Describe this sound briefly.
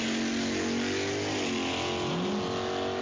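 Turbocharged Chevy LS V8 in a GMC Sonoma pickup doing a burnout, its rear tyres spinning and smoking.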